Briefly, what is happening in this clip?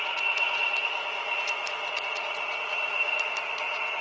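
Sound decoder in an Atlas HO-scale GP40-2W model locomotive playing a simulated EMD diesel engine through its tiny speaker: tinny.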